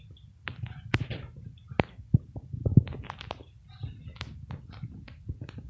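Cat lapping milk from a plastic plate: quick, irregular clicks of the tongue, several a second, over a low rumble.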